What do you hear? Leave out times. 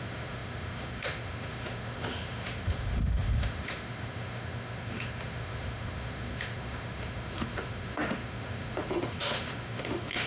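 Thick slime being poked, kneaded and stretched by hand in plastic tubs: scattered sharp clicks and small pops, about a dozen.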